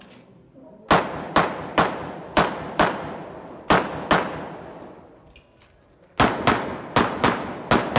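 Handgun fired in quick strings: five shots starting about half a second in, two more a little later, then a fast run of about ten shots near the end. Each shot is a sharp crack with a short echo trailing after it.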